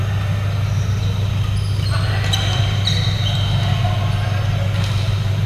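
Badminton rally: a few sharp taps of rackets hitting the shuttlecock, over a steady low hum in the hall, with faint voices from players in the middle.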